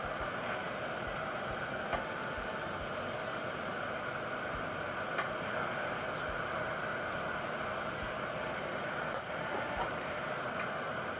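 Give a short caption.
Heat gun blowing hot air onto a CPU socket to reflow the solder paste under a replacement pin: a steady rushing hiss that comes on suddenly and holds level. A few faint light clicks sound over it.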